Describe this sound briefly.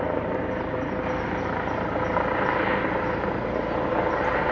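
Eurocopter EC135 twin-turbine medevac helicopter, with a Fenestron ducted tail rotor, flying in toward the listener; its rotor and turbine sound, with a steady whine, grows steadily louder.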